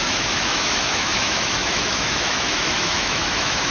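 Fast, churning muddy floodwater rushing past in a torrent: a loud, steady wash of water noise.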